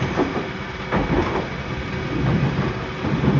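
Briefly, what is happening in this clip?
JR Central 313 series electric train running, heard from inside the car with its air conditioning loud.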